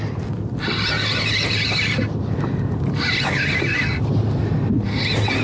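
Spinning fishing reel cranked in short spurts, whirring each time the handle turns, as a hooked fish is reeled in. A steady low hum runs underneath.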